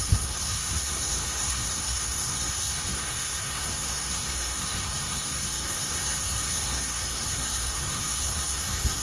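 Air hissing steadily out of a car tire through an air chuck held on the valve stem. The tire has been over-inflated and is being let down so its TPMS sensor is read during the relearn procedure.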